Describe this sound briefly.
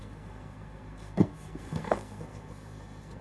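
Cardboard mailer box being handled.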